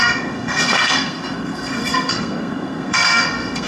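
Steel parts clanking as they are handled and fitted together. About four ringing metallic knocks, the loudest about three seconds in.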